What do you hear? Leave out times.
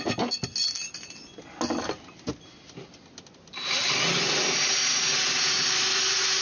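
A few clicks and knocks.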